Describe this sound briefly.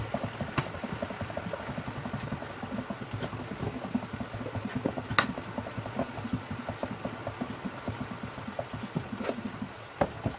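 A utensil clicking and scraping against a copper-coloured nonstick frying pan as diced eggplant is stirred, over a steady frying sizzle.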